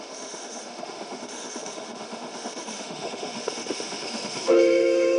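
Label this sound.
steam whistle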